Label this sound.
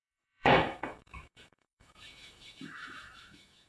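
glass mug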